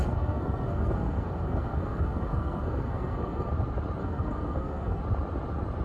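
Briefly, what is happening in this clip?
Steady low rumble of car cabin noise with faint hiss while the car radio sits on weak or empty FM frequencies and plays no station audio.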